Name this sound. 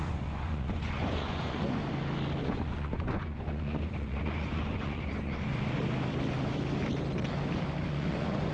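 motorcycle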